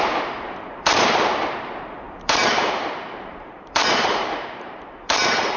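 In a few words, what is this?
revolver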